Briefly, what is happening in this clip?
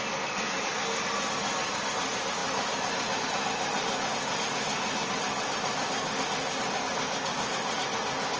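Coffee-bean sieving machine running steadily, its shaking mesh screen driven by an electric motor through a belt and pulley: a continuous, even mechanical noise.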